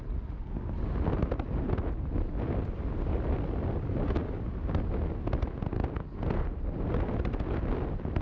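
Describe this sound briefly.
Loud wind rushing over a helmet-mounted action camera's microphone on a fast mountain-bike descent, mixed with the tyres on loose dirt and frequent short knocks and rattles from the bike over the rough trail.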